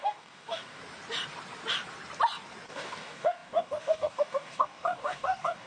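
An animal calling in short, high, upward-flicking notes: a few near the start, then a fast run of about six a second through the second half. A few brief water splashes come in between.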